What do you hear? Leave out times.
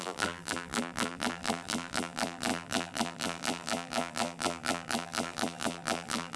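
Mallet striking a chisel cutting into beech.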